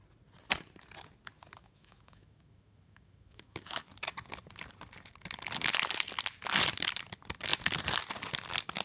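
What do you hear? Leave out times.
Clear plastic packaging bag crinkling as hands squeeze and turn a bagged foam squishy toy.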